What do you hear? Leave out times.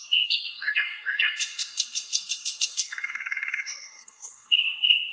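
Songbirds singing: a busy run of varied high chirps, rising whistled notes and quick repeated trills.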